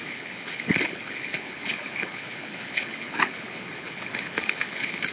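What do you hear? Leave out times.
Flat-coated retriever splashing and sloshing in a shallow muddy puddle, with scattered short splashes and clicks.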